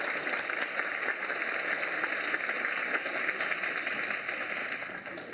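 Audience applauding, a steady patter of many hands that fades out near the end.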